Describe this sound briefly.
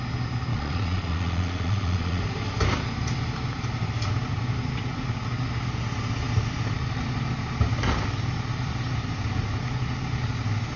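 Garbage truck engine idling steadily.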